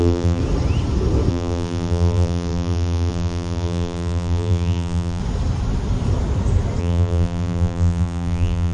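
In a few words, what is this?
engine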